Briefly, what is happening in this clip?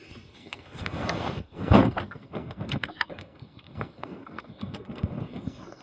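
Handling noise: rustling and scraping with irregular clicks and knocks as the phone's microphone is covered and moved.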